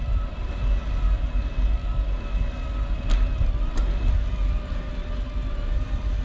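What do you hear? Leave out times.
Wind buffeting the action camera's microphone while cycling, a loud, uneven low rumble, with a faint steady whine underneath.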